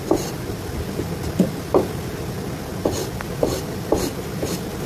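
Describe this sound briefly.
Kitchen knife slicing boiled bamboo shoot on a cutting board. Scattered knocks come first.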